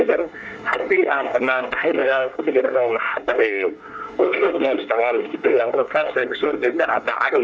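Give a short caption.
Speech only: a man talking steadily in Somali, with brief pauses between phrases.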